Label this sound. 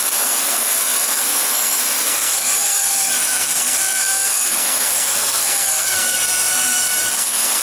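drill press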